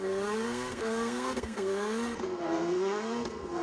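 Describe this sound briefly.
A car engine revving hard during a burnout.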